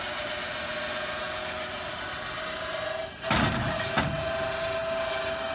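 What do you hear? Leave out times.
Electric motor drive of a tilting trailer running with a steady whine as the bed tilts down.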